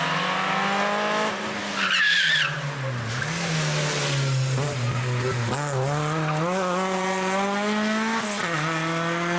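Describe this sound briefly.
Rally cars running one after another through a tarmac corner, their engines revving up and dropping back repeatedly as they brake, change gear and accelerate away, with a brief tyre squeal or two.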